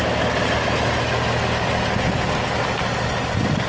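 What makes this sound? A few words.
truck engine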